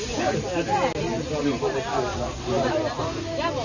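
Steady hiss of steam from the Puffing Billy narrow-gauge steam locomotive, under the chatter of several passengers around an open carriage.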